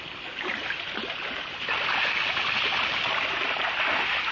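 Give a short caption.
Bearded Collies splashing about in water over a steady rushing hiss, the splashing swelling into louder bouts several times.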